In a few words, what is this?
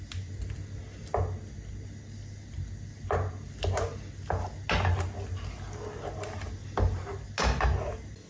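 wooden spoon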